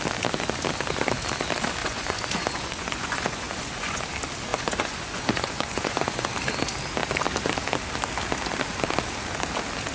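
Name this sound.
rain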